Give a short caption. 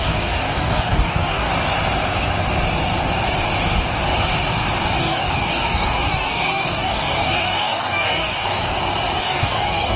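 Twin jet engines of an Air Canada Airbus A330 running steadily as the airliner rolls along the runway, a continuous jet rumble with a faint high whine.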